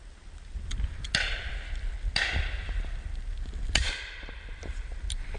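Three shotgun shots, about a second apart and then a second and a half apart, each with a ringing tail; the last is the loudest and sharpest. Wind rumbles on the microphone throughout.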